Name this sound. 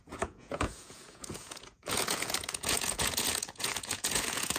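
plastic bag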